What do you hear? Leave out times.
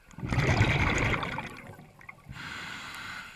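Scuba diver breathing through a regulator underwater.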